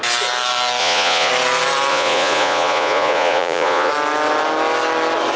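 Several racing scooters' engines running hard together at high revs, their notes overlapping and gliding up and down in pitch as they accelerate and change gear. The sound cuts in abruptly just after the start.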